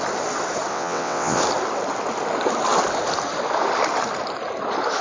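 Shallow river running over stones in a steady rush, with a few splashes as bare feet wade through the water.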